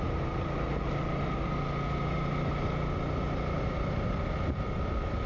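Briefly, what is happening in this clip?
Sport motorcycle engine running at a steady cruise, mixed with the rush of wind noise.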